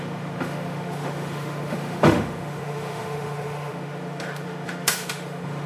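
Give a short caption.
Truck cab sounds: a series of sharp clicks and knocks.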